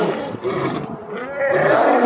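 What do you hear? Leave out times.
Male lions roaring.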